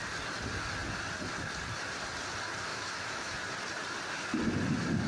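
Heavy rain pouring steadily, a dense hiss. About four and a half seconds in, a loud low rumble comes in and lasts about a second and a half.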